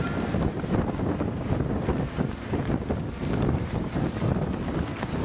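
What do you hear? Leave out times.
Wind buffeting the camera microphone in a steady low rumble, with the footsteps of many runners passing close by on asphalt.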